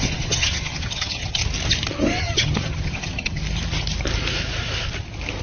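Rhesus macaques cracking open and chewing peanuts in their shells: many small, irregular cracks and crunches. One monkey gives a short rising-and-falling call about two seconds in.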